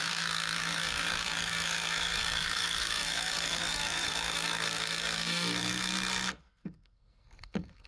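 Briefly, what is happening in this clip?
Cordless DeWalt impact driver sinking a long screw into wooden siding boards: a few short pulses to start the screw.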